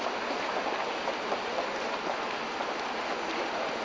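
Steady hissing outdoor ambience of a wet street, like light rain or water on the pavement, with no single sound standing out.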